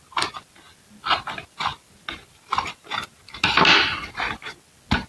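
Scissors snipping paper in a run of short cuts, trimming the extra paper glued over a plastic bottle's mouth, with one louder crunch about three and a half seconds in.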